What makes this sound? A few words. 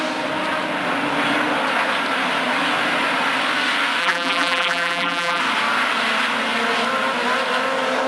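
race car engine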